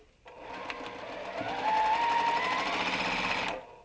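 Juki sewing machine stitching a seam through pieced fabric. Its motor whine rises as it speeds up, then runs steadily with rapid needle strokes, and stops shortly before the end.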